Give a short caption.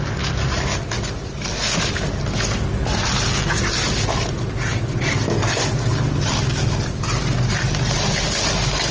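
A knife cutting the leaves away from mustard-green stalks: an irregular run of crisp cuts and leaf rustling.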